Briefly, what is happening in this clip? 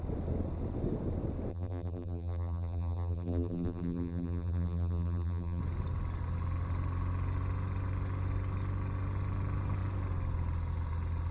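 Light aircraft's piston engine and propeller running at low power while the plane rolls over grass; the engine note steps to a new pitch a few times.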